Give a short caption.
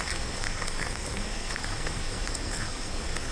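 Foam squishy toys being squeezed and handled close to the microphone: irregular soft clicks and crackles from fingers on the foam and its keychain.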